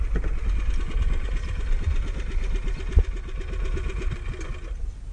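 Small engine of a motorised outrigger boat running at low throttle, a steady rhythmic chug with wind and water noise under it; the engine sound drops off sharply about four and a half seconds in. A sharp knock about three seconds in.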